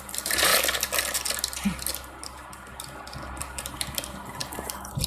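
Plastic packaging around a squishy toy crinkling as it is gripped and handled: a rapid, irregular crackle of small clicks, loudest about a second in.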